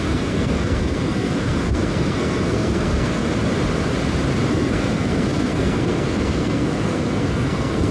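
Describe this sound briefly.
Wind rumbling on the microphone over rough surf breaking on a shingle beach, with a few sharper low thumps from gusts.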